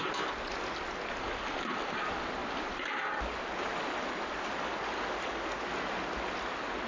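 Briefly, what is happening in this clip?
Fast-flowing river water rushing steadily.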